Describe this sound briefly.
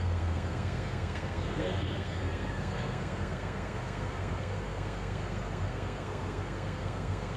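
Steady background hum and hiss of a room recording, with faint voices now and then.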